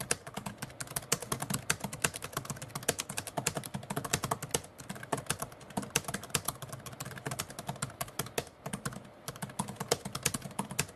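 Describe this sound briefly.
Typewriter keys clacking in a fast, steady run of typing, with a few short pauses.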